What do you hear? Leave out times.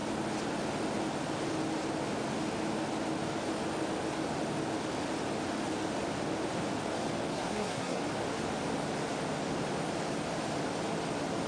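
Caterpillar 3412E V12 diesel engines of a high-speed passenger ferry running steadily at speed, under the loud rush of the churning wake.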